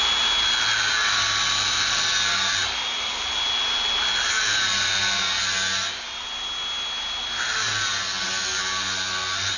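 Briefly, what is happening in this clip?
Angle grinder with a thin cut-off disc cutting into the crimped metal ferrule of a hydraulic hose fitting, to relieve the crimp so the fitting can come off for reuse.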